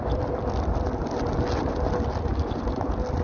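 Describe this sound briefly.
Floatwheel ADV electric one-wheel board rolling over rough asphalt: a steady low rumble from the fat tyre.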